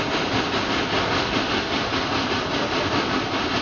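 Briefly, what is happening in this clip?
Steady running noise of a steam excursion train heard from aboard an open-sided passenger car: wheels clattering on the rails as a geared steam locomotive works the train up the grade.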